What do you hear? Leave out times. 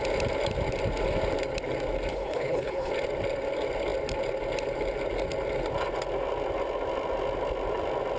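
A bicycle rolling along a paved road, heard from a camera mounted on the bike: a steady rolling and rushing noise with frequent small rattles and knocks from the frame and metal rack over bumps.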